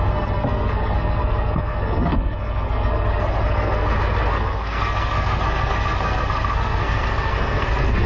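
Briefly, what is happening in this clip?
Pickup truck engine idling steadily, with a few separate knocks along the way.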